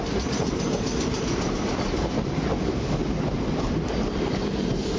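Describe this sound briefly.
Electric multiple-unit passenger train running close past on the platform line and drawing away, with a steady loud rumble and wheels clattering over rail joints and pointwork.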